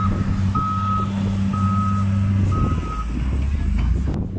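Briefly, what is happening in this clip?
Caterpillar 950H wheel loader working in snow.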